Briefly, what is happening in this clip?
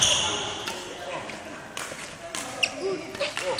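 Repeated sharp badminton racket hits on shuttlecocks and footfalls on the court floor during a drill, echoing in a large sports hall, with indistinct voices.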